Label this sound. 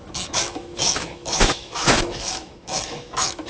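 ratchet wrench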